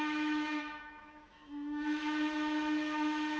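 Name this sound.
steam whistle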